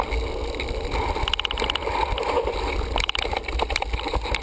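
Mountain bike riding down a dirt forest trail, heard from a bike-mounted camera: wind rumbling on the microphone, tyres rolling over dirt and leaves, and the bike rattling and clicking over bumps. Two short runs of rapid ticking come about one and a half and three seconds in.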